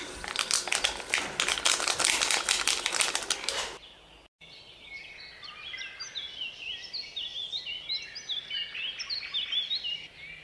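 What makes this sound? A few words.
spoon stirring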